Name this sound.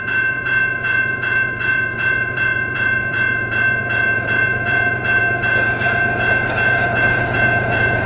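crossing bell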